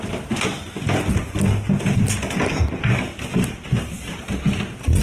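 Footsteps going down indoor stairs, an even series of low thuds.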